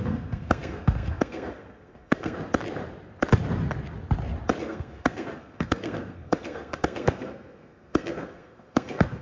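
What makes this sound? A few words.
fireworks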